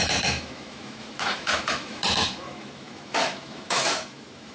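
Metal spoon clinking against a frying pan: a quick run of about four taps at the start, then a few separate clinks and short scrapes.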